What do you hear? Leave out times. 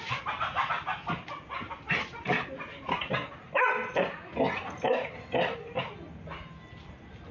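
Labrador retriever barking in a run of short, irregular barks.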